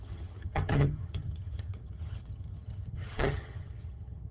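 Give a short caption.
House front door being opened and shut.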